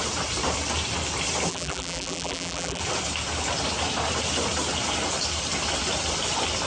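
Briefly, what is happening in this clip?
Sliced pork frying in hot oil in a pan, a steady sizzle full of small crackles and pops as the meat browns.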